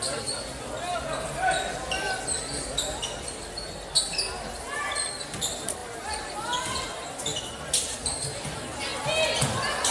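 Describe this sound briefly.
A basketball bouncing on a hardwood gym floor, with sharp knocks and shoe squeaks, under the voices of players and spectators.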